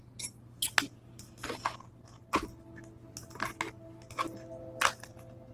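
Mukbang eating sounds: a fork clicking and scraping against a small plastic bowl and a glass bowl of greens as onions are scraped across, a string of sharp clicks, some with a short ring, the loudest right at the start, with chewing between.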